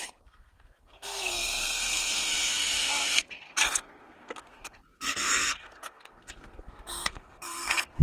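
Cordless drill with a step drill bit running steadily for about two seconds, boring a bolt hole in a steel trailer tailgate frame, then a few shorter bursts, and a sharp knock near the end.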